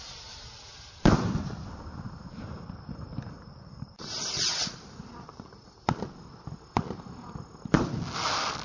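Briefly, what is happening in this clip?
Consumer firework rockets launching with short whooshes and bursting overhead in a run of about a dozen sharp bangs, with crackling between the reports.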